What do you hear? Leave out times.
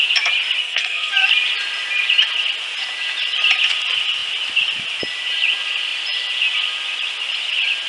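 Scattered metallic clinks and knocks from hand work on metal shelf brackets and a floor jack.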